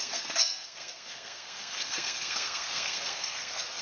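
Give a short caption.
A long freight train of boxcars rolls past close by, its wheels rumbling and clattering along the rails. High-pitched wheel squeal rises and fades several times.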